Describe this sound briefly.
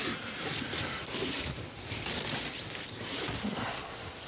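Rustling of cloth and light knocks of items on a shelf as a cabinet is rummaged through, in several irregular bursts.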